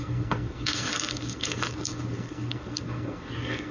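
Bubble wrap around a small package being handled, giving faint crinkling and scattered light clicks, after one sharp knock right at the start.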